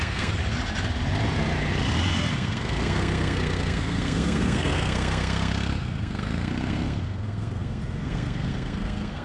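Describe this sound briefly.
Royal Enfield Himalayan's single-cylinder engine pulling away and accelerating on the road, its pitch rising with each pull and dropping at the gear changes, over wind noise.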